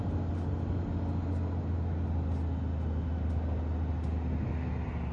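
Diesel engine of an eight-wheel tipper truck running steadily with a low drone while the hydraulic ram raises the tipper body.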